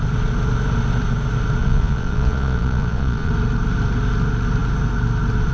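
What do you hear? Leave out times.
Motorcycle engine running steadily at cruising speed on a backroad, with road and wind noise under it.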